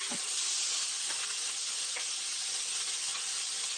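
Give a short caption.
Beef roast sizzling steadily as it sears in the stainless steel inner pot of an Instant Pot on the sauté setting. A few light clicks.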